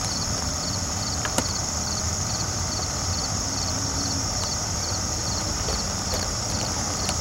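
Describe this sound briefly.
Steady high-pitched chorus of late-summer insects in the field.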